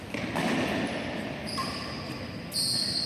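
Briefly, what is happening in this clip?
Badminton rally.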